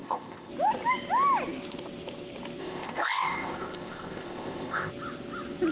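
Crow cawing: a few arched calls about a second in, a louder one about three seconds in, and a run of fainter short calls near the end.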